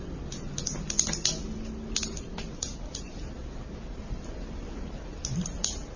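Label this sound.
copper wire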